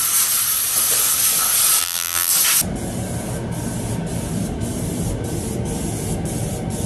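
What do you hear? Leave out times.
Air-powered spray gun spraying oil undercoating.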